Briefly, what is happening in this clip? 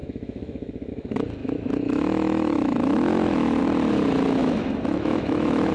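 KTM EXC 250 trail bike engine, heard from an on-board camera.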